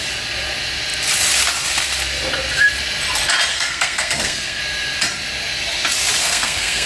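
Background noise of a busy outdoor cooking area: a steady low rumble with scattered clinks and knocks and two short hisses.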